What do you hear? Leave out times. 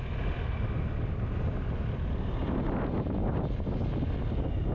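Riding a motorbike: a steady low rumble of engine, road and wind noise on the camera's microphone.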